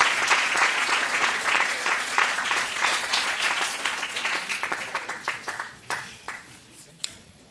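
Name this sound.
applause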